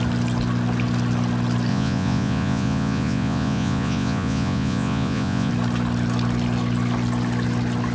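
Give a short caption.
Steady running water, like a gentle trickle or pour, over a low even hum.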